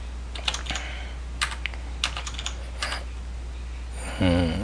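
Computer keyboard keystrokes: a dozen or so scattered taps at an uneven pace, with a brief murmur of voice near the end.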